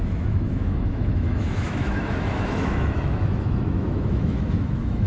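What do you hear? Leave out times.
Double-stack intermodal freight cars rolling past close by: a steady, heavy rumble of steel wheels on rail.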